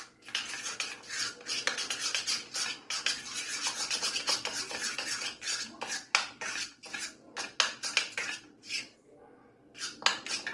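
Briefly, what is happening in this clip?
Metal spoon stirring mayonnaise in a small ceramic bowl.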